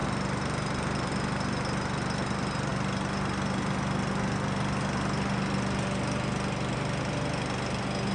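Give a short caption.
Masport petrol push lawn mower engine starting up.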